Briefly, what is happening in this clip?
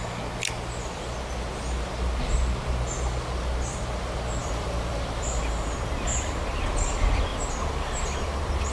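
Small stream flowing, with a steady low rumble.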